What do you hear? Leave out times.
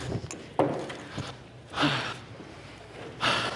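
Scattered knocks and footsteps of people moving about on a stage, with a few short rushes of noise.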